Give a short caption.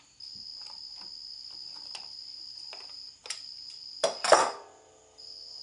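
A cricket trills steadily in a high pitch, breaking off briefly now and then. Over it come scattered metal clanks and knocks as pliers work a transmission's canister filter loose.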